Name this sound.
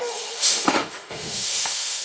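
cutlery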